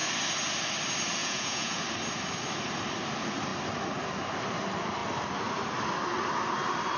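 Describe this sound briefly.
Boeing 737-800's twin CFM56-7B turbofan engines running at low taxi power as the jet taxis close by.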